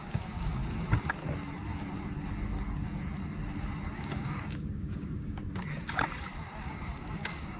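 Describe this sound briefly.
Light clicks and small knocks of fishing tackle being handled in a boat.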